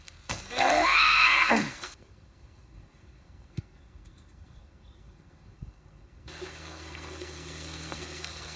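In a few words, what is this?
human voice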